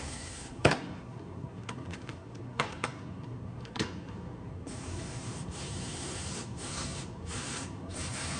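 Aerosol cavity wax being sprayed into a car door's bottom seam for rust proofing: a hissing spray, briefly near the start and then almost continuously through the second half with short breaks. A few clicks and rustles of handling come in the first half.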